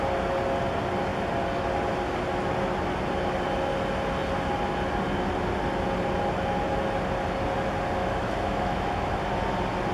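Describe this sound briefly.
The ship's machinery, with its engines, generators and ventilation fans, giving a steady drone with a low hum and several held tones as the 400 m container ship HMM Stockholm passes close by.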